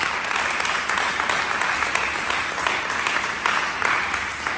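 A group of people applauding, many hands clapping together in a steady, continuous run.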